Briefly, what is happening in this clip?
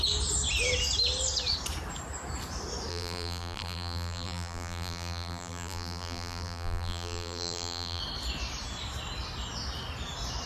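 Several songbirds singing and chirping in woodland.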